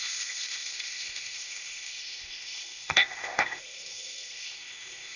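Boiled potatoes sizzling steadily in butter and oil in a frying pan over high heat. Two brief clinks come about half a second apart, a little past halfway.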